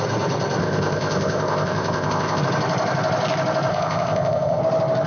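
A 6.5 kg Whirlpool top-load washing machine running, a steady mechanical hum and rattle. Its main tone rises slightly and grows louder over the last few seconds. The machine is working properly again after its control board was repaired.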